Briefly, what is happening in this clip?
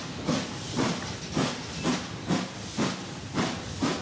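Saddle-tank steam locomotive hauling a train of goods wagons.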